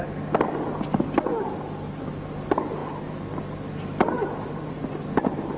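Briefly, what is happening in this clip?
Tennis ball struck back and forth in a long baseline rally.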